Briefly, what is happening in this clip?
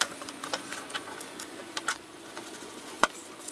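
Scattered clicks and light taps of a plasma cutter's casing cover being fitted back on and fastened by hand.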